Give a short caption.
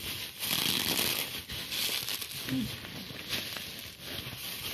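Plastic bubble wrap crinkling and rustling as it is pulled off a laptop in irregular handfuls.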